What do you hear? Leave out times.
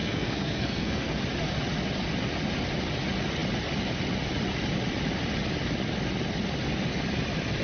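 The four Wright R-1820 Cyclone radial engines of a Boeing B-17G Flying Fortress running steadily at low power, as at idle, with no change in pitch or level.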